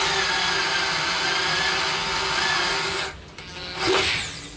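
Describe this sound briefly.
Corded electric drill boring into a metal part clamped in a bench vise.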